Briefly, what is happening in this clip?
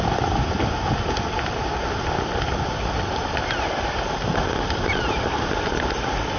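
Open-air ambience: a steady low rumble of wind on the microphone.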